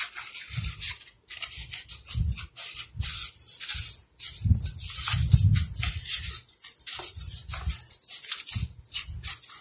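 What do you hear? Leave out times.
A pressed-paper egg carton being torn apart by hand: irregular ripping and crackling.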